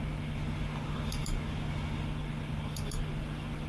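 Two faint computer mouse clicks, each a quick press-and-release pair, about a second and a half apart, over a faint steady low hum.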